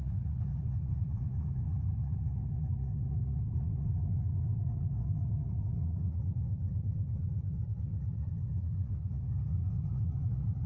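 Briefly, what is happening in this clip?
The supercharged 6.2-litre LSA V8 in a 1972 Chevrolet El Camino idling steadily, a deep, even sound that does not rev up or down.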